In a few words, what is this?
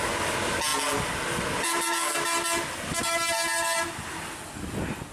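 bus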